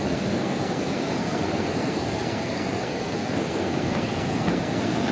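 Ocean surf washing onto a sandy beach, a steady rushing noise with wind rumbling on the microphone. A few faint ticks sound near the end.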